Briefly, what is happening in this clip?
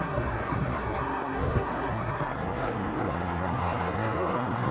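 Insects chirping in a high, repeatedly pulsing band over a steady background rush of outdoor noise, with a few faint clicks.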